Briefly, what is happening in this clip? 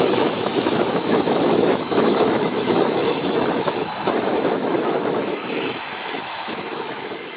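Twin jet engines of a Boeing 767-300 on final approach to land.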